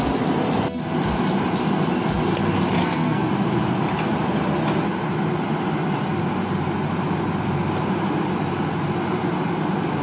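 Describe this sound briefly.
Diesel engine of a JCB 3DX backhoe loader running steadily under work.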